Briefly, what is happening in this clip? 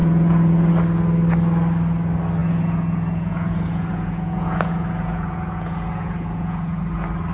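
Steady low motor hum holding one pitch and slowly fading, with a few faint ticks and crunches over it.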